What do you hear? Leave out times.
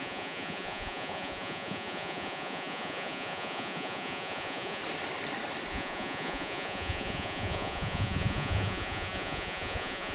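Steady rush of running water from a small forest stream.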